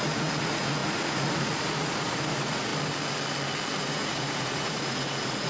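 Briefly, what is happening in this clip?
Twin Scania 12-litre six-cylinder diesels of a prototype high-speed boat running steadily under way: a loud, even drone and rush, with a constant low hum and a few steady high tones.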